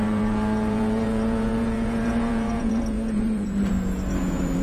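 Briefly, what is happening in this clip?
Spec Miata race car's four-cylinder engine pulling hard, heard from inside the cockpit.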